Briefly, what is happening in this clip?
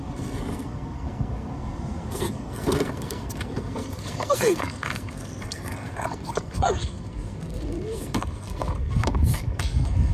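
A kitten gives a few short, thin mews, some falling in pitch, over scraping and rustling with scattered clicks and a low rumble.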